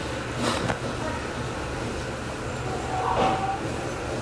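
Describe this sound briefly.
A man slurping jjamppong noodles from a bowl.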